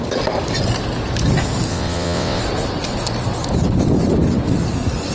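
Aerosol spray paint can hissing lightly, with rubbing and handling noises on the canvas and a sharp click about half a second in.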